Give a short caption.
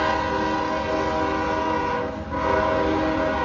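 Ferromex freight locomotive's air horn sounding a loud chord in several long blasts separated by short gaps.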